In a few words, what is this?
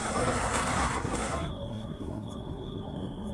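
garbage bag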